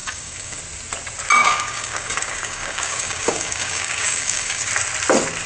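Boiled macaroni going into a hot oiled pan of sautéed onion, carrot and capsicum and stirred with a wooden spatula, the pan sizzling throughout. One sharp knock comes a little under one and a half seconds in, and the sizzling grows a little louder after it, with a few softer knocks later.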